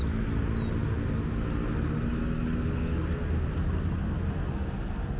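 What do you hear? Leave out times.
City street traffic: engines of passing cars and buses running in a steady rumble.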